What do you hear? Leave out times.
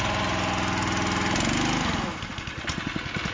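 Small Honda gasoline engine driving a fertilizer transfer pump, running steadily.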